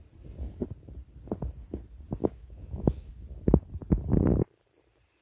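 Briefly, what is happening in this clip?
Irregular low thumps and rumble from a handheld camera being carried on foot: handling noise and footfalls on the microphone.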